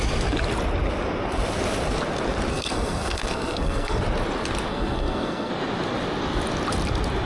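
Water lapping under a low rumble of wind on the microphone, with a few sharp splashes about two and a half to three seconds in as a hooked trout thrashes at the surface while being netted.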